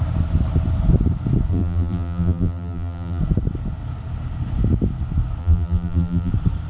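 Class 158 diesel multiple unit pulling away under power, its engine note gradually fading as it draws off, with gusts of wind buffeting the microphone.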